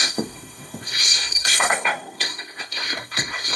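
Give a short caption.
Metal bolts and nuts clinking and scraping against an aluminium extrusion as they are fitted into its slot by hand: a string of irregular small clinks.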